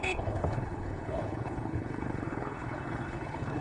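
Suzuki GS150's single-cylinder four-stroke engine running under the rider, with wind noise, easing off in the middle and picking up again near the end. Two quick short beeps sound just after the start.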